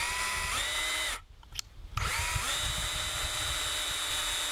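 Electric drill driving a screw into the top of a wooden post: the motor whines, stops about a second in, then spins up again with a rising whine and runs steadily.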